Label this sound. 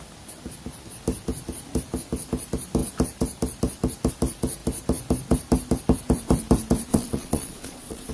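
coloured pencil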